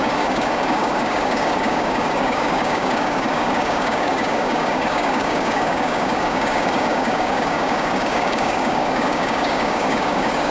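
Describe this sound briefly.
Class 47 diesel locomotive's Sulzer twin-bank twelve-cylinder engine idling steadily while the locomotive stands at the head of its train.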